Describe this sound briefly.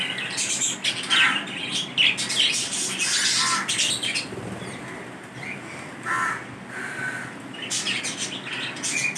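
Budgerigars chirping and chattering in many quick, short calls.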